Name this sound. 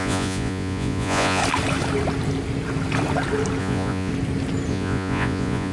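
duck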